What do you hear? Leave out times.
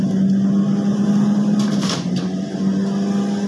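Electric juicer's motor running with a steady whine that sags in pitch and recovers several times as chunks of beetroot and orange are pushed down the feed chute, with short crunching as the spinning blade grates them.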